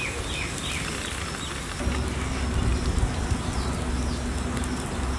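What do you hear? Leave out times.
Outdoor ambience.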